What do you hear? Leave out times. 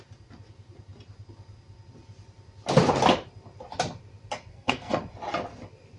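Irregular clunks, knocks and short scrapes from a 29-inch CRT television's plastic cabinet being handled and shifted on a wooden workbench. There are about a dozen of them.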